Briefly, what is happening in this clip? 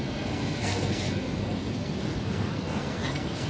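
Double-stack intermodal well cars of a Norfolk Southern freight train rolling past close by: a steady rumble of steel wheels on the rail.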